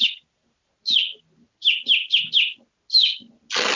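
High, chick-like peeping: short chirps that each fall in pitch, in quick runs of about four a second with short pauses between runs. A brief burst of noise comes near the end.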